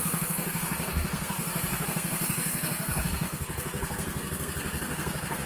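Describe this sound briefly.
Small petrol engine of an air compressor running steadily, under the continuous high hiss of compressed air from a gravity-feed spray gun spraying paint.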